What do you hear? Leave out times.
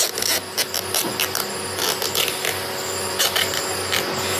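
A woodworking power tool running steadily, with scattered sharp clicks and rubbing from work on the piece.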